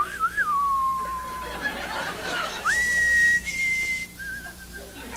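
A man whistling into a handheld microphone: a short wavering swoop that slides down into a long falling note, then a few higher held notes.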